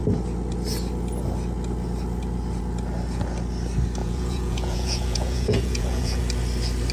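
Vevor electric milking machine's vacuum pump running with a steady hum while the teat cups are held onto a cow's teats. A few sharp knocks sound over it, the loudest about two thirds of the way through.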